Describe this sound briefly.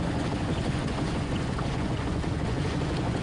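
Motor cruiser's engine running steadily with a low hum, under a hiss of water and wind.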